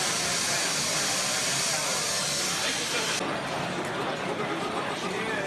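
Indistinct chatter of many people talking at once, with a steady high hiss that cuts off suddenly about three seconds in.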